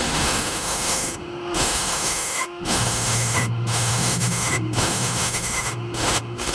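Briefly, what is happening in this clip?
Gouge cutting the inside of a sapele bowl spinning on a wood lathe: a harsh scraping hiss of the tool on the wood, broken off and restarted many times as the cut is taken in short passes.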